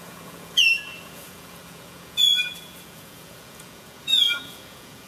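Four high-pitched whistled squeals, each dipping a little in pitch and then holding, spaced about two seconds apart; the last is held longest.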